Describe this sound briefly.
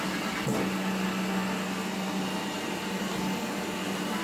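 Xiaomi Mi robot vacuum running with a steady whir.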